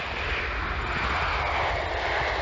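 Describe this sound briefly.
Boeing 747 freighter's jet engines during landing.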